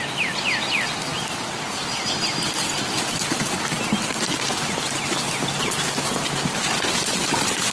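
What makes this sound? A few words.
hooves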